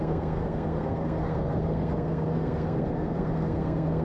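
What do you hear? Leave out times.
Honda Monkey's small single-cylinder four-stroke engine, running on the stock 40 mm piston and pulling steadily at cruising speed, heard from on the bike.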